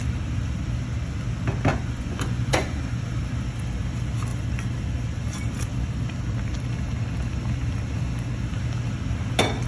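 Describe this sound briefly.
Curry of bottle gourd, ridge gourd and potato boiling in a pan as whole koi fish (climbing perch) are added and stirred in: a steady bubbling with a low hum underneath.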